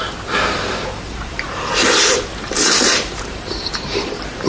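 Mouth sounds of a man eating hot spaghetti: two short, breathy bursts about a second apart as the noodles reach his lips.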